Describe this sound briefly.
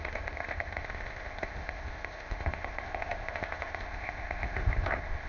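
Underwater recording among a pod of spinner dolphins.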